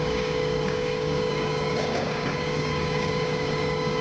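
Steady machine drone with a constant whine running through it, the sound of aircraft machinery heard inside a cargo hold, with a few faint knocks.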